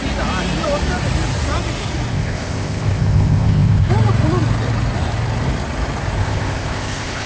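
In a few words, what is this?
bus engine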